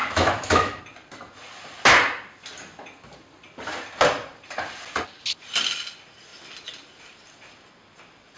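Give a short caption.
Wooden floor loom being worked by hand: clusters of sharp wooden knocks and clatter as the beater is pulled against the cloth, the treadles shift the shafts and the boat shuttle passes through the warp.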